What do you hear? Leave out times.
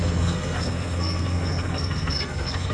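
Heavy diesel engine of earthmoving machinery running steadily under work, a deep constant hum with mechanical clatter over it.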